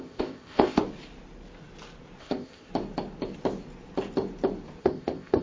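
A pen stylus tapping and knocking against a pen-input screen as an equation is handwritten: a run of short, sharp clicks in uneven clusters with brief pauses between them.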